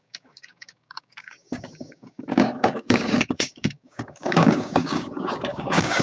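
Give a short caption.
A cardboard box being opened by hand and a clear plastic display cube being lifted out and set down.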